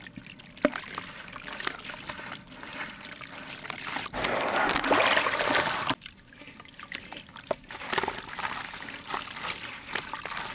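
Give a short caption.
Hand-crumbled sand-cement chunks, with grit and powder trickling and splashing into water in a plastic tub and many small crunching clicks from the crumbling.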